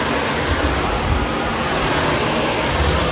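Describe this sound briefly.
Shark Navigator upright vacuum cleaner running steadily as it is pushed over carpet tiles, with a few small crackles as debris is sucked up.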